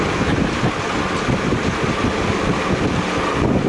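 Wind buffeting the microphone aboard a motorboat under way, over the steady rush of water from the boat's wake.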